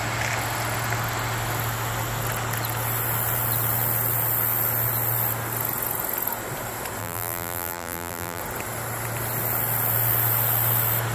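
A high-pitched chorus of insects, swelling louder twice, over a steady hiss of flowing river water and a low steady hum.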